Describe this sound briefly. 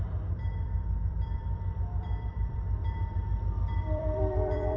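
Grade-crossing bell ringing in a steady repeating pattern over the deep rumble of an approaching EMD SD40-2W diesel locomotive.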